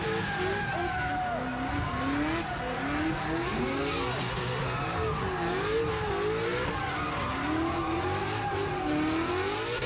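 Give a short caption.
Two drift cars sliding in tandem, their engines revving up and down over and over through the slides, with tyres squealing and skidding throughout.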